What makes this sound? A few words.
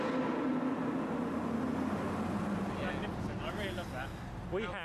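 car engine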